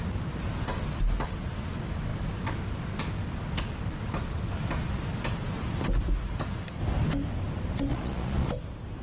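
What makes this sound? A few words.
forest ambience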